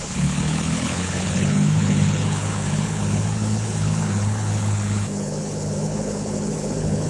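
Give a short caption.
Massey Ferguson tractor's diesel engine running as it drives through a shallow creek, with a steady hiss of flowing water.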